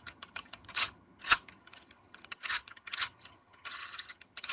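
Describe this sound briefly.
A 4x4 Rubik's cube being turned by hand.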